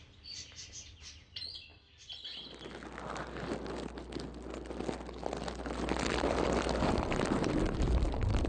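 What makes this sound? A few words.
stream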